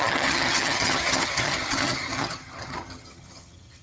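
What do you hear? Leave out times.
A Lego train carriage on plain standard Lego axles, without roller bearings, rolling down a ramp and along plastic Lego track with a clicking rattle.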